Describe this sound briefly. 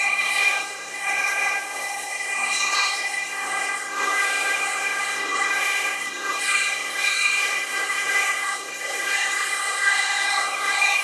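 CNC router spindle milling a relief into a rotating metal cylinder: a steady whine of several high tones from the cutter over a hiss.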